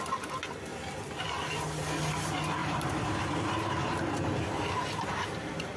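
A vehicle engine running with a low hum, growing louder from about one and a half seconds in and easing off near the end, with a few light clicks at the start.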